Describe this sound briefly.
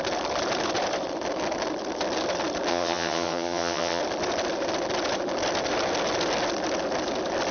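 Wind rushing over the on-board camera's microphone, mixed with mountain-bike tyres rolling over a dirt road at speed.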